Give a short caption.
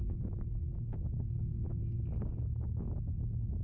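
A steady low rumble of vehicle engines.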